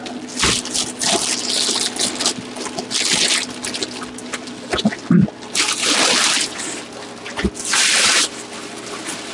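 Plastic bag rustling and crinkling in several irregular bursts as a football helmet is handled and pulled out of it, with a few light knocks in between.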